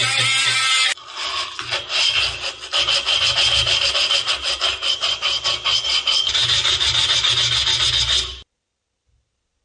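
A twisted-wire tube brush is scrubbed rapidly back and forth inside the steel tubes of an antique spirit-stove burner, making quick, rhythmic rasping strokes that stop abruptly near the end. It is preceded by about a second of a brighter, louder scratching on metal.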